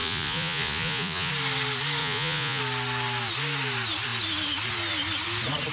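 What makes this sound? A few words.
angle grinder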